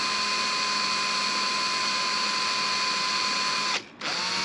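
Makita cordless drill running at a steady high speed as it drills a hole into the crack in a caravan sunroof pane. It stops briefly about three and a half seconds in, then spins up again.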